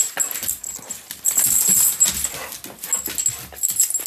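Two dogs, a golden retriever and a smaller dog, scuffling and playing, with a busy patter of paws and claws clicking on the floor and a denser flurry of scuffling about one and a half seconds in.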